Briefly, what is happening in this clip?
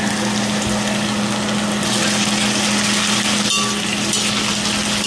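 Garlic, onions and chicken sizzling in hot oil in a metal wok as a spatula stirs them, with frequent short clicks and scrapes of the spatula against the pan.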